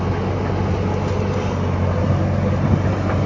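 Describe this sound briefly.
A JCB 3DX backhoe loader's diesel engine running steadily as the backhoe digs and loads soil. Occasional sharp clanks come from the bucket and arm working.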